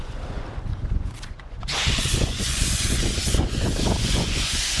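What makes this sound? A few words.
foam lance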